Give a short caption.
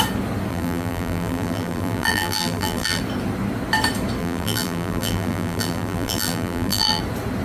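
Light clinks and taps of a glass bowl and a plastic pasta server against a stainless steel mixing bowl as crab meat is tipped and scraped out.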